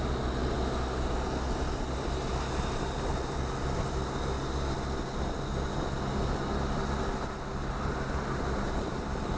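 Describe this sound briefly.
Benelli TRK 502's parallel-twin engine running under way, with wind and road noise on the microphone.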